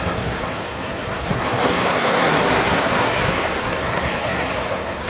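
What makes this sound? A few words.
sea waves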